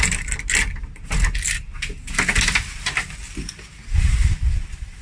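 A bunch of keys jangling and clicking as a key is worked in a brass cylinder lock and the wooden front door is unlocked and opened, with a dull bump about four seconds in.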